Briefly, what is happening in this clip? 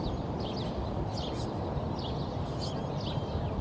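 Outdoor ambience: birds chirping in many short calls over a steady low rumble.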